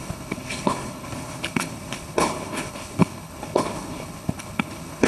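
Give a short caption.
Tennis rally.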